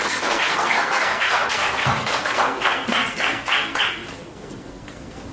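Audience applauding, dense clapping that dies away about four seconds in.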